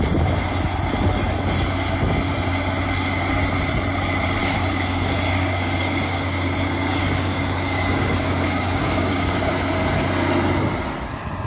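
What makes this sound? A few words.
farm machinery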